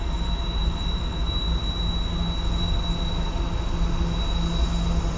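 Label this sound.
freight train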